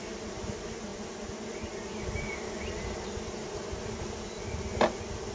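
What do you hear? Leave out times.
Steady buzzing hum of a honey bee colony around an opened Langstroth hive.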